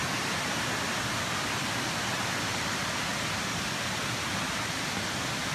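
Steady, even rushing of the Kuang Si waterfall, with no breaks or changes.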